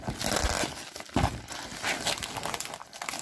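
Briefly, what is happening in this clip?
Scissors cutting through a postal package, with the crinkling and rustling of the packaging as it is handled and pulled apart in irregular bursts.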